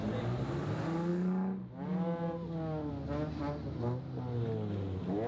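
Cars driving past one after another, their engines accelerating. The engine notes climb, drop off briefly about one and a half seconds in, then rise and fall again.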